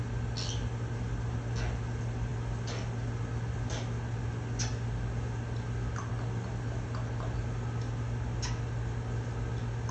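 African grey parrot making short, scattered clicks, about one a second, over a steady low room hum.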